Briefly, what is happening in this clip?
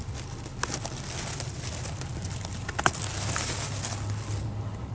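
Rustling and crackling of dry pine needles and forest litter as a hand reaches into a cluster of scalycap mushrooms and cuts one.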